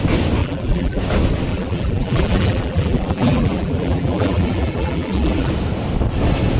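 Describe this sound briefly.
Kanchanjunga Express passenger train running along the line, heard from aboard a general coach: a steady loud rumble of wheels on rails with rattling and clatter.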